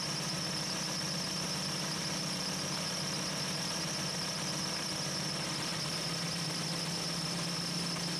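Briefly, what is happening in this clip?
Compressed air hissing with a steady high whistle through a dial-gauge air chuck into a Jeep tire, fed by an engine-driven Sanden AC compressor converted for onboard air. The engine runs underneath, held at about 2,000 RPM to drive the compressor.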